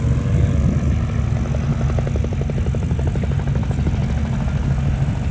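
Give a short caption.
Magni M24 Orion gyroplane flying a pass, its engine and pusher propeller droning steadily.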